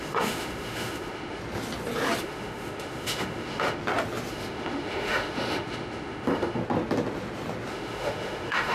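Unboxing by hand: a ribbon sliding off a cardboard shoe box, the lid lifted off, and a cotton dust bag pulled out and handled, heard as short scattered rustles and scrapes.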